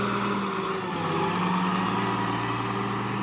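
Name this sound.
garbage truck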